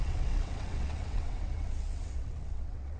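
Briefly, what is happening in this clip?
Opel Astra J's 1.7 CDTI four-cylinder turbodiesel cold-starting at −14 °C.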